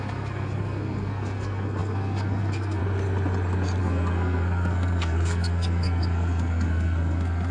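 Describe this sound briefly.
Heavy diesel earthmoving machinery running steadily.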